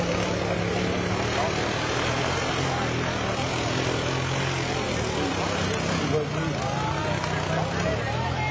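ATV engines running as the quads churn through a mud pit, with the engine note shifting a little midway, under a crowd of spectators talking.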